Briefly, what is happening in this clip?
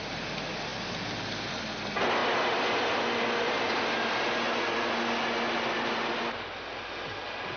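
Railway station noise.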